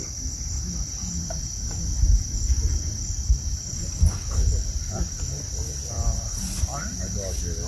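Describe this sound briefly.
Steady high-pitched chirring of field crickets, unbroken throughout, with faint distant voices and wind rumble on the microphone.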